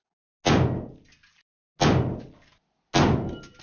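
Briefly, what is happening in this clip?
Gunshots in a brick tunnel.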